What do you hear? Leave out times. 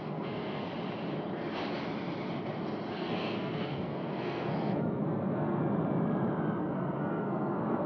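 Loud rushing roar of air and jet noise inside an airliner cabin that has just suffered explosive decompression from an on-board bomb blast.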